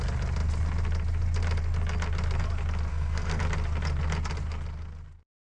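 Vehicle engine running steadily while towing, under the clatter and rattle of a wooden trailer bouncing over grass; it fades and cuts off about five seconds in.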